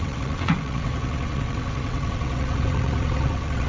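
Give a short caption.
A steady, low, engine-like idling drone.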